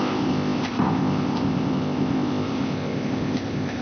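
Steady cabin noise of a Boeing 777-300ER taxiing, heard from inside the cabin: a low hum from its GE90 engines at idle and the cabin air conditioning, with a few faint light ticks.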